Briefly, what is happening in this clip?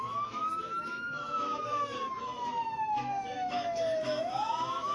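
Vehicle siren wailing in a repeating cycle: a quick rise in pitch.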